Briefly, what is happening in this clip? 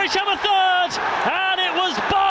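A football commentator's voice calling a goalmouth scramble as the ball goes in, over crowd noise in the stadium.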